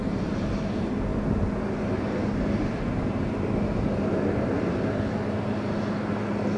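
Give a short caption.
An engine running at a steady pitch, a constant low drone over a wash of background noise.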